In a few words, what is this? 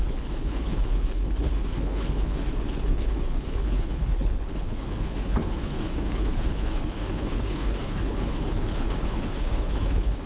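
car road noise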